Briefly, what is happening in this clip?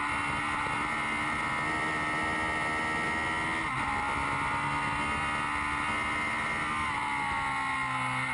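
Kawasaki Z750's inline-four engine running hard at speed.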